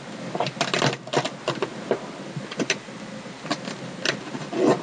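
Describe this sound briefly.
Box being unpacked by hand: packing paper and cardboard crinkling and rustling in scattered short crackles and clicks.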